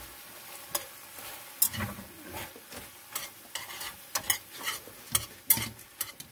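Food sizzling in a frying pan on a portable gas stove as it is stirred with chopsticks, with irregular sharp clicks of the chopsticks against the pan.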